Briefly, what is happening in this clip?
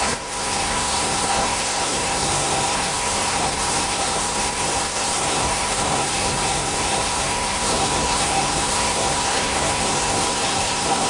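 Steady loud hiss with a constant high whine from a machine running in the workshop.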